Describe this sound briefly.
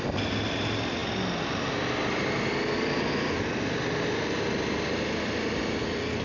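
KTM Super Adventure's V-twin engine running as the motorcycle is ridden.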